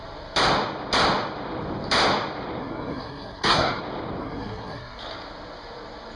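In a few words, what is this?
gunshot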